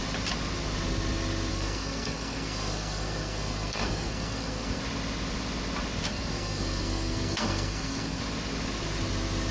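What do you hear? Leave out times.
Cat 303.5 mini excavator's diesel engine running steadily while the boom and house are worked hydraulically.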